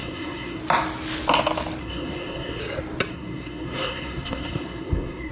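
Sharp clinks against a stainless steel bowl as cantaloupe seeds and scraps are knocked into it: a loud one about half a second in, a second soon after and a small one later, over a faint steady hum.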